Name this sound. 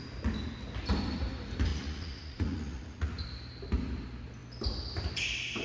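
basketball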